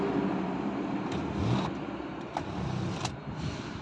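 Steady engine and road noise inside the cab of a moving Volvo FH truck, with two sharp clicks about two and a half seconds in, under a second apart.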